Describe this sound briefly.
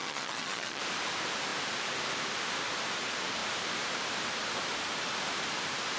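A steady, unchanging hiss, even across the range, with no distinct events in it.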